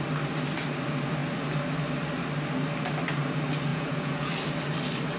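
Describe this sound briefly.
Steady low machine hum of room noise.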